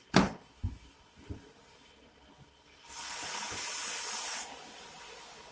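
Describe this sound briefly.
Unpacking a cardboard carton of brushcutter parts.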